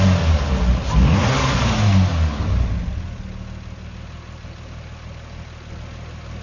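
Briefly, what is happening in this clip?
A 1996 Nissan Maxima SE's 3.0-litre V6, at 240,000 miles, idling steadily.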